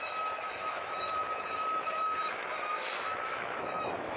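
Off-road trial truck working its way over a rough dirt slope, its running noise under a steady high-pitched whine. Two short hisses come about three seconds in and again at the end.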